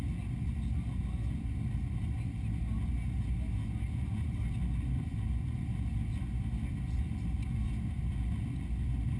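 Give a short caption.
Steady cabin noise inside a Boeing 777-200 in flight: an even, low rumble of the twin engines and the airflow past the fuselage, heard at a window seat over the wing.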